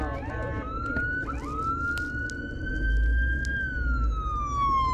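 Emergency vehicle siren wailing: one long tone that climbs slowly, then slides steadily down in pitch, over the low rumble of the car.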